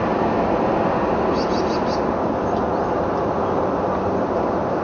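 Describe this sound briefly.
Small birds chirping in short, high-pitched bursts over a steady rushing background noise.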